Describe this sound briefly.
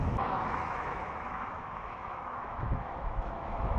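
Wind rumble and road noise on a bicycle-mounted camera's microphone while riding along a street with traffic.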